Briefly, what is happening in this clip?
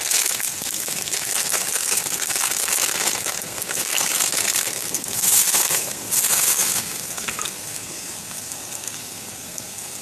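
Plastic sausage wrappers crinkling and tearing as they are peeled off by hand.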